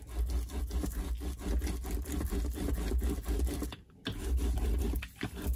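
Rubber brayer rolled over a freshly glued paper page on a cutting mat: a continuous scratchy rolling and scraping with a low rumble, pausing briefly about three and a half seconds in.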